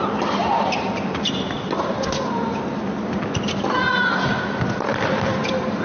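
Tennis rally: a string of sharp ball hits from rackets and bounces on the court, over a low crowd murmur, with a brief voice about three and a half seconds in.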